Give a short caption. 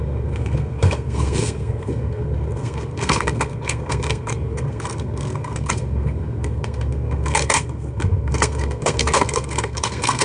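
Clear rigid plastic packaging being handled and opened.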